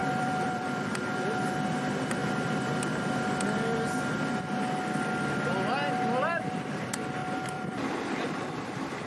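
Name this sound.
missile launcher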